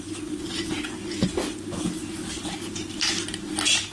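Plastic truck-model parts being handled and fitted together: a few light clicks and taps, the sharpest near the end, over a faint steady low hum.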